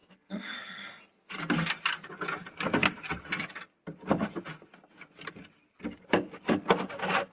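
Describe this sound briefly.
Hands handling flexible corrugated heater ducts: repeated rubbing, scraping and knocking as the hoses are pulled about and refitted.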